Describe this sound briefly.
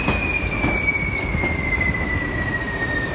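Diesel locomotive hauling the train, heard from a coach window.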